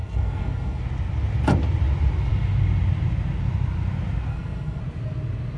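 Two sharp clicks about four seconds apart from the stuck rear door latch mechanism of a Suzuki APV being worked by hand, over a low steady rumble.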